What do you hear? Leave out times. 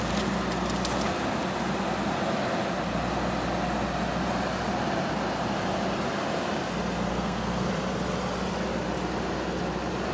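JCB 3DX Super backhoe loader's diesel engine running steadily under load as the backhoe arm works through a pile of bamboo poles, with a few faint snaps of bamboo.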